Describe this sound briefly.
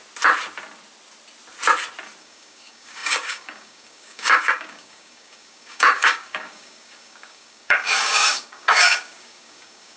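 Kitchen knife chopping carrots on a wooden cutting board.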